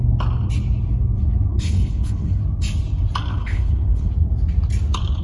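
Steady low background hum with a handful of short, soft hissing rustles at irregular intervals.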